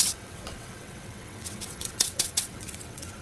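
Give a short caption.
Silicone pastry brush basting sauce onto baked chicken wings.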